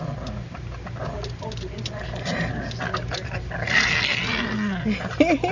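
A small dog growling in play over a plush bee toy, a steady low rasp with scattered light clicks. Near the end a person starts to laugh.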